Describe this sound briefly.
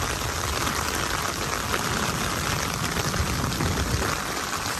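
Heavy rain falling steadily, an even hiss.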